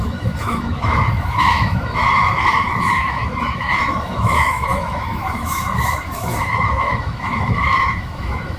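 223 series electric train running along the rails, heard from just behind the cab: a steady low rumble of wheels on track, with a high two-pitch squeal that keeps swelling and fading.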